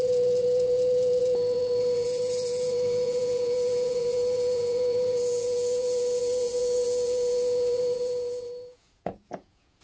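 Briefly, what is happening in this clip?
A workshop machine's electric motor starting up: a low rumble.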